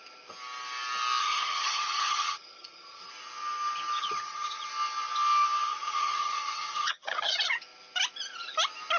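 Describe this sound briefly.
Wood lathe spinning a beech blank while a turning tool cuts into it in repeated short passes.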